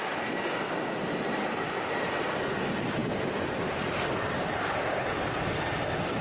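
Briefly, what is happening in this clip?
Jet airliner's engines running over a steady rush.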